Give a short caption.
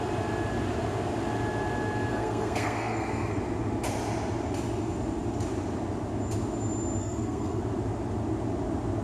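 Overhead crane running as it carries a steel load on chains.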